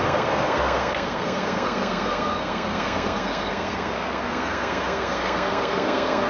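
Boat engines running steadily, with a single sharp click about a second in.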